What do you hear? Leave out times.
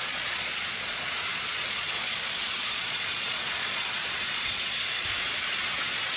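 Steady hissing noise.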